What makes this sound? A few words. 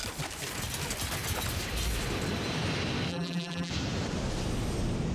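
arrows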